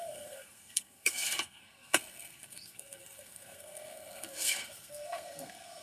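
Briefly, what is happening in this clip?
Doves cooing over and over in the background, each call a short arched note. Over them come sharp clinks of a metal spatula against an iron tawa and a few short scraping sounds as a parota is turned and lifted off the pan.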